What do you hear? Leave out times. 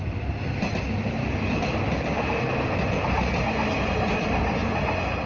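Kiha 185 series diesel tourist train running across a level crossing, wheels clacking over the rail joints.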